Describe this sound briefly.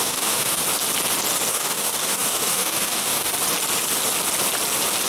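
Heavy rain falling steadily, an even hiss with a few sharper drop ticks scattered through it.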